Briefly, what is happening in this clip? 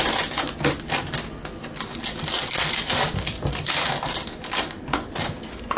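Plastic foil trading-card pack wrappers being torn open and crinkled by hand.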